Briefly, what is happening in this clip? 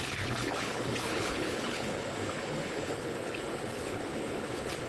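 Water sloshing and trickling.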